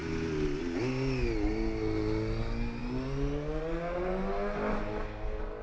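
Yamaha YZF-R6 Supersport race bike's inline-four engine pulling away down the pit lane. Its revs dip and pick up about a second in, then climb steadily before levelling off.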